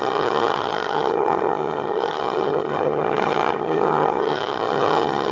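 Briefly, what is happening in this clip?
Steady rushing air noise on the microphone of a balloon payload camera as it descends under its parachute.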